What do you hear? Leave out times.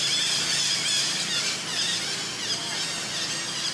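Macaque squealing.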